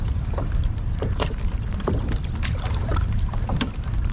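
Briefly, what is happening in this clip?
Handling noise aboard a plastic fishing kayak: scattered clicks and knocks of tackle and a landed fish against the hull, over a steady low rumble.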